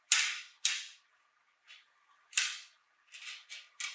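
Thin metal wire being worked by hand: a series of short, sharp scraping strokes, each dying away within half a second. Three strong ones come in the first three seconds, then quicker, fainter ones near the end.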